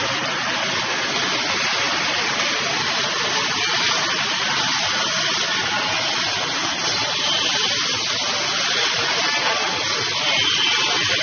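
Steady hissing street ambience of motor traffic, with no distinct events standing out.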